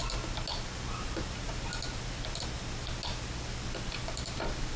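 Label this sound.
computer keyboard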